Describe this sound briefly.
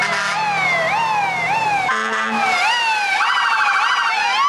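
Several fire-truck and police-car sirens sounding together.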